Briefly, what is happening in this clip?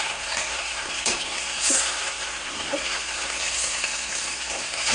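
Marinated chicken pieces sizzling in a hot wok as they are turned with metal tongs.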